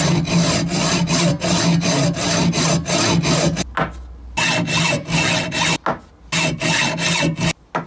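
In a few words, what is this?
hacksaw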